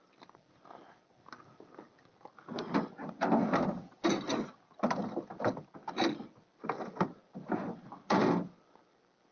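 An English setter climbing into a wooden dog box in the back of a truck while the box's door is handled and shut: a run of wooden bumps and scrapes from about two and a half seconds in until near the end.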